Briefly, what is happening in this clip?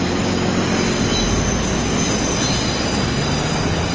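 Steam train running with a continuous rumble.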